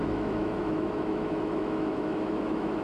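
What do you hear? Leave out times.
A 2017 Jeep Renegade Trailhawk's four-cylinder engine droning steadily under the rumble of its tyres on a rough dirt and gravel road, at an even level throughout.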